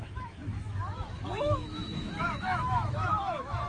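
Many passengers' voices talking and calling out at once in an airliner cabin, high and agitated, over a steady low rumble.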